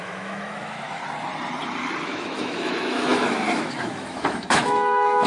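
A vehicle approaching, its noise growing steadily louder and slightly rising in pitch. About four and a half seconds in, a loud horn sounds a steady chord in two blasts, a short one then a longer one.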